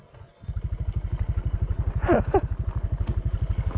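Honda Supra X 125 motorcycle's single-cylinder engine starting under half a second in and running with a rapid, even pulsing. About two seconds in, two short falling calls sound over it.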